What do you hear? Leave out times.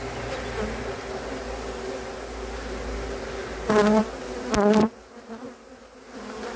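Honeybees buzzing in numbers around an opened hive: a steady hum.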